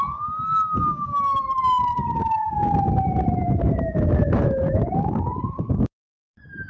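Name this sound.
siren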